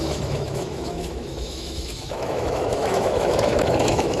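Wooden toy pickup's wheels rolling over rough, cracked concrete: a grainy rumbling clatter that gets louder about two seconds in.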